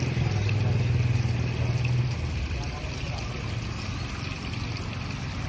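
Low hum of a motor vehicle engine running nearby, strongest for the first two seconds and then easing, over steady outdoor background noise.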